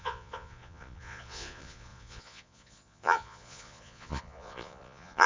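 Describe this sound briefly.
Poodle barking.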